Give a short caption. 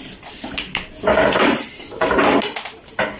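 Long thin wooden rolling pin (oklava) rolling a thin sheet of dough out on a wooden board: irregular wooden knocks and clacks as the pin is pressed and rolled, with a dry rubbing swish between them.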